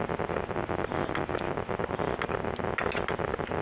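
Scattered small metallic clicks and ticks from a screwdriver and small screws and bracket parts being handled while a lamp socket is fastened to the clock mechanism. The clicks are irregular, with a quick cluster about three seconds in.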